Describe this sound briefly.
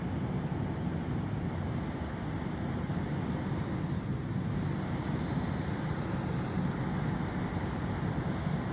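Diesel engines of fire trucks idling steadily: a continuous low rumble.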